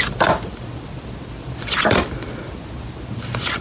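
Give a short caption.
Cardstock flash cards being handled and swapped on a hand-held stack.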